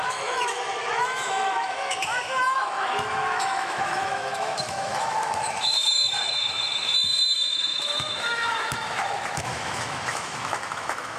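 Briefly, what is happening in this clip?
Live sound of an indoor basketball game: many players' voices calling and shouting over one another, with the ball bouncing on the hardwood court.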